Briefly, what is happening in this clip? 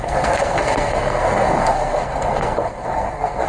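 Lada Niva (VAZ-2121) crawling through forest undergrowth: a low engine hum under a crunching of tyres over leaves and fallen branches, with sharp cracks of snapping twigs.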